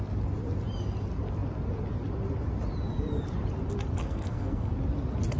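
Outdoor lakeside ambience: a steady low rumble with no breaks, over which a few faint, short high bird calls drop in pitch, about twice in the first half.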